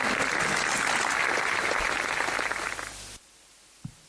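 Audience applauding, dying away over about three seconds and then cut off abruptly.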